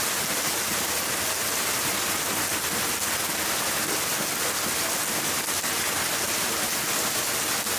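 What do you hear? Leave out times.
Steady rain falling on leaves and wet ground, an even hiss of many drops.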